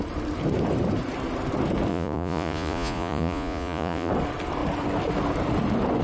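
Riding noise of an e-mountain bike pedalled uphill on asphalt with its motor assisting: wind buffeting the microphone in gusts over the rumble of knobby tyres. A steady low hum joins about halfway through.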